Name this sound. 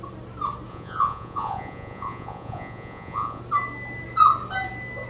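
puppy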